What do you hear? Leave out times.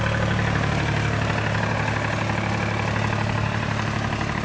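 Boat engine running steadily with a low hum, over water rushing through a sluice gate.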